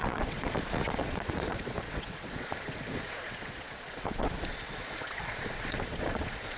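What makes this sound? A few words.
wind and water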